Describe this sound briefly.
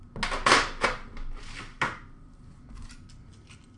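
Irregular tearing, rustling and knocks as a hockey card box is unwrapped and opened, and the metal tin inside is lifted out and set down.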